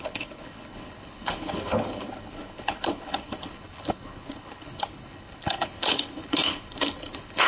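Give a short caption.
Light clicks, rattles and rustles of electrical wires and plastic connectors being handled and pulled free inside the back of a tumble dryer.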